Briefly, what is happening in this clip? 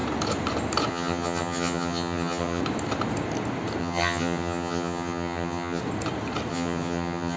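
Small, scattered clicks and light rattles of an ECG machine's lead-assembly connector and cable being unscrewed and handled, over steady background noise.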